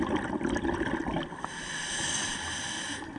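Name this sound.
scuba regulator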